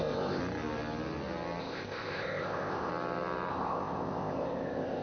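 A dirt bike and a four-wheeler accelerating hard off a drag-strip launch. The engines rev up through the gears, their pitch climbing, dropping back at an upshift about two-thirds of the way in, then climbing again.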